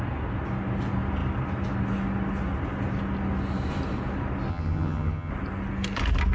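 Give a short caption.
Steady hum and the noise of distant road traffic heard from high up.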